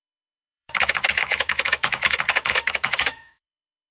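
Keyboard typing: a fast run of key clicks, about a dozen a second, starting about a second in and stopping about two and a half seconds later.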